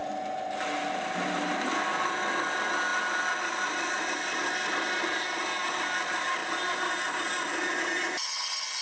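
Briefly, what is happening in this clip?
Bandsaw running and cutting a curve through a block of hardwood, a steady rasp of the blade in the wood.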